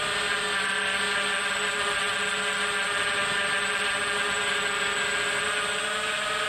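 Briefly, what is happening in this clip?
Electric motors and propellers of a small FPV drone, heard through its own onboard camera: a steady whine whose pitch shifts slightly a few times.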